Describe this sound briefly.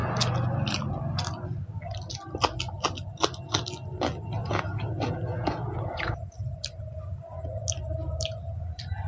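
Close-up chewing and biting of samosa, with many short, sharp crunches of the fried pastry.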